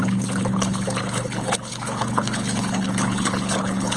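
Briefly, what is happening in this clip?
Water splashing and trickling past a sled-mounted camera towed just above the surface of calm water, with a steady low hum underneath.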